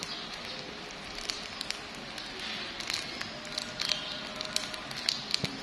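Irregular light crackling and clicking from a small LED remote control being handled and pressed through the clear plastic wrapper it is still sealed in.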